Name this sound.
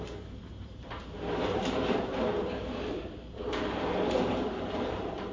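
ab wheel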